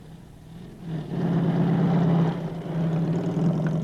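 A car engine running, swelling about a second in and then holding steady.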